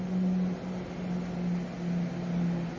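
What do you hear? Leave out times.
A steady mechanical drone with a low hum, loud and unbroken.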